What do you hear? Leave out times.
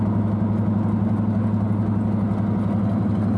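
Class 31 diesel-electric locomotive's English Electric V12 engine running steadily as the locomotive moves slowly, shortly after a cold start.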